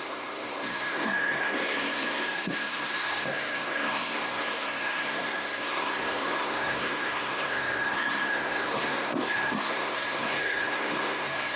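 Dyson cordless stick vacuum running steadily with a high whine. It gets a little louder about half a second in. Near the end it is switched off and the motor winds down with a falling whine.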